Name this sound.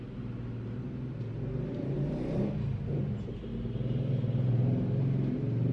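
motor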